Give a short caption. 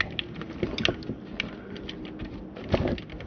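Irregular small clicks and metallic taps of hands fitting a bolt through an ignition coil's mounting bracket, over a faint steady hum.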